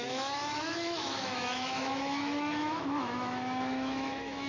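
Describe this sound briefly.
A race car accelerating hard down the drag strip.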